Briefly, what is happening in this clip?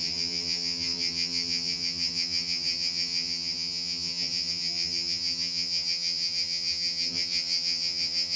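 A loud, dense chorus of cicadas buzzing steadily with a fast pulse.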